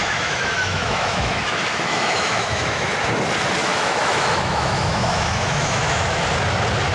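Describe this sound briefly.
Twin jet engines of an American Airlines Airbus A320-family airliner landing, with a rising engine noise as it nears.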